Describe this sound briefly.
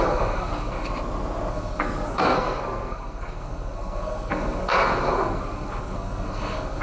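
Flat-bed die-cutting and hot-stamping machine running.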